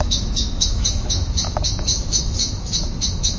cologne, lütticherstrasse, amsel
amsel aufgeregt schimpfend fliegt von baum zu baum, im hintergrund fahrradfahrer und fussgänger auf dem bürgersteig, morgens
soundmap nrw: social ambiences/ listen to the people - in & outdoor nearfield recordings